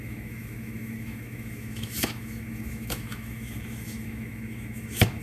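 Cards being handled: a few sharp clicks and taps, the loudest about five seconds in, over a faint steady low hum.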